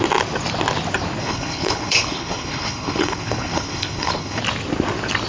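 People eating at a meal: scattered sharp clicks and knocks with chewing between them, the loudest knock about two seconds in.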